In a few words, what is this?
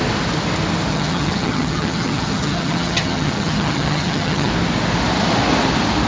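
ambient noise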